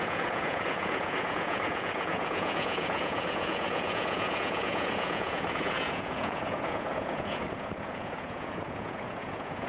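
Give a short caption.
20 hp Nichols & Shepard single-cylinder steam traction engine running.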